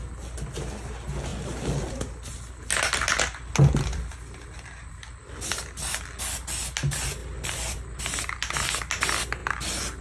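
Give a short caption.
Aerosol spray paint can hissing in many short bursts.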